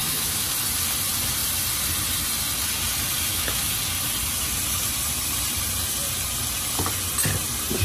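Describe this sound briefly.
Raw chicken pieces sizzling steadily in hot oil in a frying pan.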